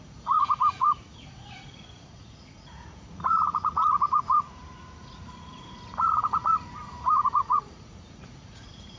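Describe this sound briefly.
Zebra doves cooing.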